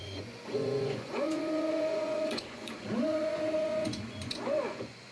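Anet A8 3D printer's stepper motors whining as the print head and bed move to park after the print: several pitched tones, each rising as the motor speeds up, holding for about a second, then cutting off, with a few sharp clicks between them.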